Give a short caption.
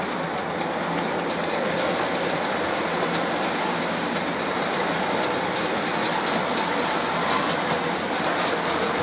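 00 gauge model trains running on the layout: a steady whir and rattle of wheels on the track.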